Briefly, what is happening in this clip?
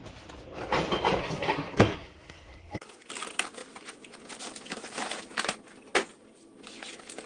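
Cardboard shipping box being slit open with a small knife: rustling and tearing of cardboard and tape.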